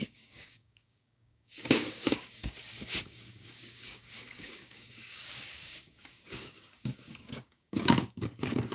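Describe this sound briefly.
Packaging handled by hand, rustling in three bouts.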